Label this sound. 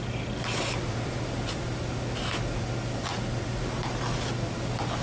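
palette knife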